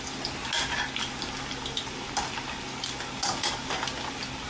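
Plantain pieces frying in a pot of hot oil with a steady sizzle, and a metal spoon clinking sharply against the steel pot four times, loudest about a second in.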